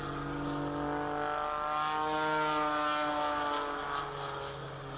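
Single-engine propeller aerobatic plane droning overhead through a dive, its engine pitch rising and then falling back, loudest about halfway through.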